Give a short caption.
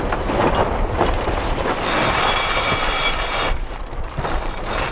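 A sailboat's genoa flapping as it comes across during a tack.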